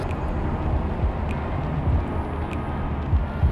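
Steady low rumble of outdoor background noise, with a few faint ticks.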